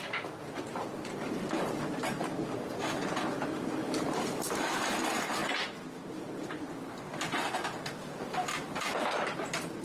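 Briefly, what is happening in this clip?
A wheeled sewer-cleaning machine being shoved and dragged across a steel table onto a pickup's tailgate: scattered knocks and clanks.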